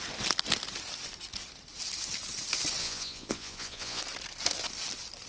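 Dry pine needles and fallen twigs crunching and crackling as a person moves through the forest litter, with scattered sharp snaps of small sticks and a brief rustle partway through.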